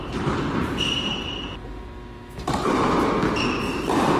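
Tennis serve on an indoor hard court: a sharp pop of racket on ball near the end. Before it come a few duller knocks and short high squeaks.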